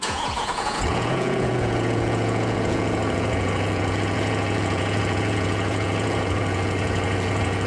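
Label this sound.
car exhaust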